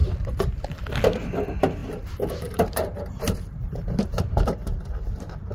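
Irregular light knocks, taps and scrapes of aluminium gutter guards being handled and set onto the gutter, mixed with boots and knees shifting on asphalt shingles, a few sharp clicks a second.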